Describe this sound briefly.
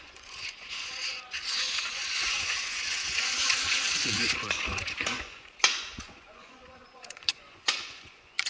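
Steel safety carabiners clicking and clinking against each other and a steel cable again and again.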